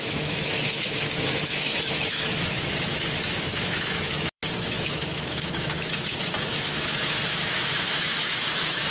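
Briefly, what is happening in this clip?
WMM (wet mix macadam) plant running: conveyor belts and the mixer moving crushed stone aggregate, heard as a steady, dense rush and rattle of stone like heavy rain.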